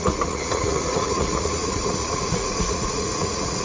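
Tilt-head stand mixer running steadily on butter and sugar in a steel bowl: a motor hum with a paddle knocking irregularly through the mix.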